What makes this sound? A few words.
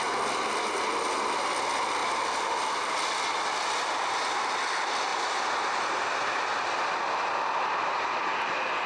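aircraft engine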